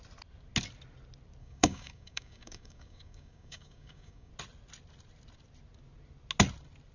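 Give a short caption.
Knife strikes on a wooden cutting board, slicing vegetables.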